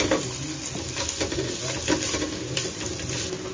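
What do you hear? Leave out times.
Shredded chicken sizzling in hot oil with onion and garlic in a stainless steel pot, stirred with a spatula that scrapes and clicks against the metal now and then.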